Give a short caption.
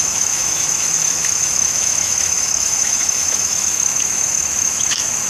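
Steady high-pitched chirring of insects. A few faint light clicks.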